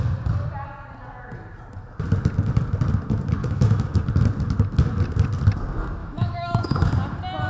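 Basketballs being dribbled on a hardwood gym floor: a quick, irregular run of many overlapping bounces that starts about two seconds in.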